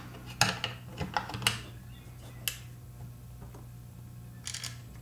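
Light metallic clicks and taps as the loop lever is fitted into the receiver of a Marlin 1894 CST lever-action rifle. They come a few at a time over the first three seconds, with a short cluster near the end, over a faint steady low hum.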